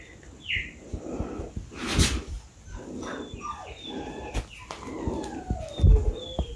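Barn owl begging for food with faint, short chirping calls that slide downward in pitch, one of them longer, and a few low thumps near the end.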